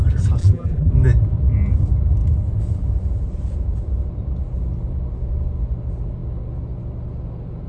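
Low road and engine rumble heard inside a car's cabin, growing quieter as the car slows behind traffic toward a stop.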